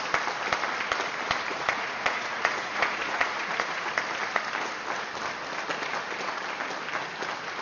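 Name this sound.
applause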